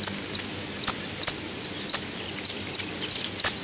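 HB Calls reference 75 mouse-squeak fox call blown in short 'fit' puffs: about nine brief, sharp, very high squeaks at an uneven pace, imitating the tiny squeaks of field mice underground to lure a fox. Not very impressive to hear.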